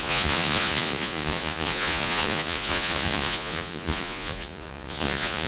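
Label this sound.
breaking ice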